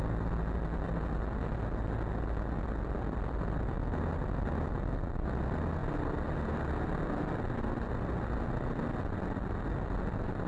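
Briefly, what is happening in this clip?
Extremely loud, heavily distorted audio pushed to full scale.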